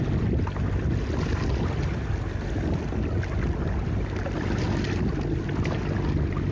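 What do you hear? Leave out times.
Hands splashing and sloshing river water while rinsing a rusty telescope tube, with small knocks of metal against the water.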